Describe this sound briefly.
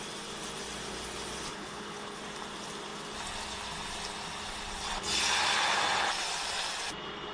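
Butter and ingredients sizzling in a steel saucepan on an induction cooktop over a steady hum.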